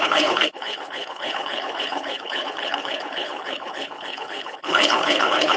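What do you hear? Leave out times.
Lung-powered reciprocating air engine running: breath pumping in and out of the soda-bottle cylinder while its styrofoam-ball piston, rod and wooden crank and wheels clatter rapidly.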